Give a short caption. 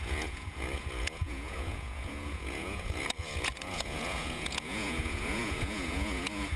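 Dirt bike engine heard from the rider's helmet, revving up and falling back again and again as it is ridden hard over rough ground, over heavy wind rumble on the microphone.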